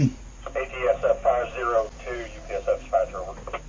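A man's voice calling in over a two-way radio speaker, sounding thin and narrow as radio speech does, after a short burst at the very start.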